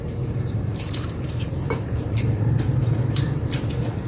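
Close-up wet chewing and mouth smacking of someone eating rice and fried chicken, with short irregular clicks.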